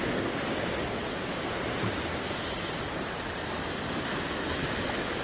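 Rough surf breaking and churning against the rocks below, a steady rush of sea water, with a brief higher hiss about halfway through.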